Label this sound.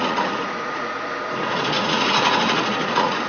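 wood lathe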